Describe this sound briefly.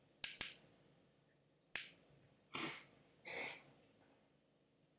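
Stifled human laughter.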